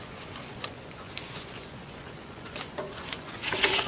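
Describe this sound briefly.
Hands untying and unwrapping a cooked leaf-wrapped parcel: soft rustling and crinkling of the wilted leaves and their ties, with small clicks.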